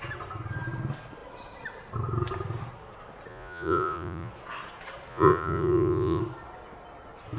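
A lion growling: about four low growls, each under a second long, the loudest starting sharply near the end and lasting about a second.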